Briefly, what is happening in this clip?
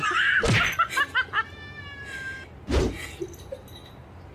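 Cats meowing and yowling in a run of short calls, with several sharp thumps scattered through.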